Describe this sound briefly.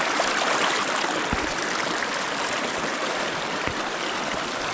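Mountain stream rushing steadily over stones as it is crossed on foot.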